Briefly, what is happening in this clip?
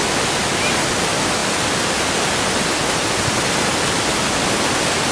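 Steady, even hiss of outdoor background noise, with a few faint, brief distant shouts now and then.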